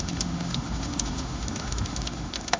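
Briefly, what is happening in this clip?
Wood fire crackling inside a brick wood-fired oven: rapid, irregular pops and snaps over a low rumble.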